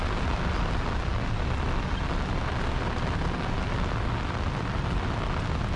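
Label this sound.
rain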